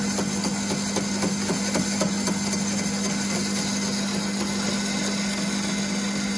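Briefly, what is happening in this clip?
Myford ML-7 lathe running on slow speed, its motor humming steadily as the turning tool takes a facing cut across a weld on a steel cup, with a rough scraping chatter; the weld is harder than the surrounding mild steel.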